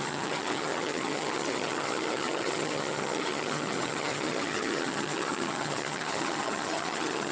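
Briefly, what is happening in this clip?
Stream water running steadily.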